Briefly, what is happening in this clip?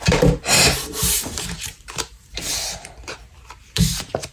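A deck of tarot cards shuffled by hand, a quick run of crisp clicks.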